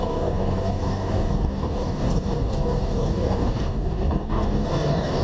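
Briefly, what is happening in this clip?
Rally car engine heard from inside the cabin at full stage pace, revving up and dropping back again and again as it accelerates and shifts through the gears, over steady road and tyre noise.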